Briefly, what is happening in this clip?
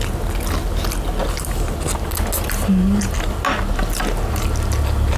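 Close-up eating sounds: chewing and biting of instant noodles and a cheese stick, with many short wet mouth clicks, over a steady low hum.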